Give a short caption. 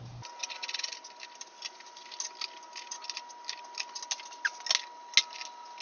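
Small metal bolts clicking and clinking as they are handled and set one by one into the holes of a steel seat mounting plate.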